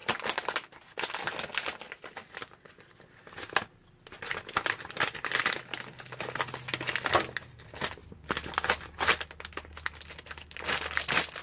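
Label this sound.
plastic bag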